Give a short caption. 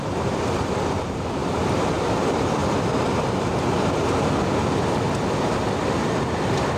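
Steady cockpit noise of a Cessna Citation Encore jet on final approach: air rushing past the airframe mixed with its twin turbofan engines.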